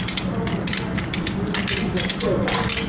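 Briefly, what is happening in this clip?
Lever chain hoist (come-along) being ratcheted, giving a run of irregular sharp metallic clicks and chain clinks, as it tensions an overhead trolley wire. A steady low hum runs underneath.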